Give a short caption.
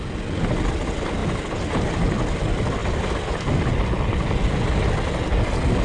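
Wind rushing over an action camera's microphone and mountain bike tyres rolling fast over a dry dirt trail.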